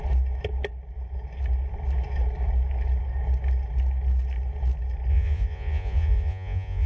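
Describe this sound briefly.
Steady low rumble of a fat bike rolling over packed snow, picked up through a handlebar-mounted camera, with scattered small clicks and crunches.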